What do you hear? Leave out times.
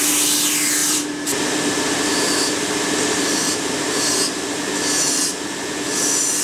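Electric sanding machine running with a steady hum as a wooden cup blank is pressed against it in repeated short passes, each pass giving a scratchy sanding rasp.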